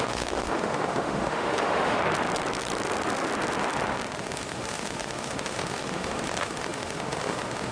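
Steady rushing hiss, swelling and fading, with a couple of sharp crackles: the audio from a long-range FPV plane's analog video downlink, with no clear motor whine in it.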